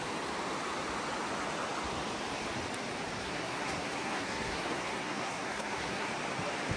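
Steady rushing of the Virgin River flowing fast over rocks, an even unbroken wash of water noise.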